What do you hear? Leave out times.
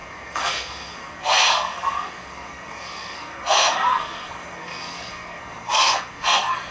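Sharp, forceful breath bursts of White Crane kung fu.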